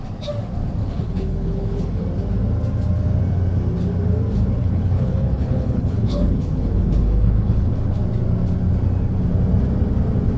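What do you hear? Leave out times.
Hino Blue Ribbon City bus's P11C inline-six diesel engine heard from inside the cabin, pulling away from a stop and building speed under load.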